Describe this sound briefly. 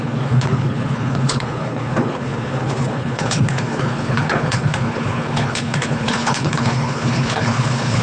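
Water running or pouring over a steady low hum, with scattered clinks and knocks of kitchen work.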